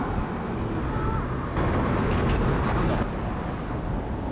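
City street traffic noise, a steady low rumble, with a louder rush of noise lasting about a second and a half near the middle.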